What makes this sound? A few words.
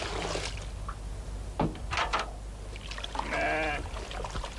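water, bleating animal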